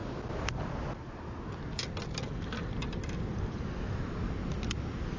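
Steady wind rumble on the microphone mixed with ocean surf, with a run of light clicks and taps from about one and a half to four and a half seconds in.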